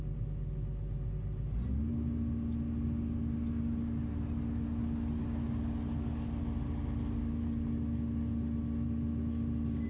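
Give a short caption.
Doosan excavator's diesel engine running at steady working speed, heard from the operator's cab.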